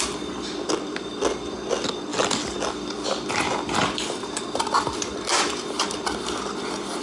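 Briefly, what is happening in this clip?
A child crunching and chewing a crisp snack, with scattered clicks and knocks.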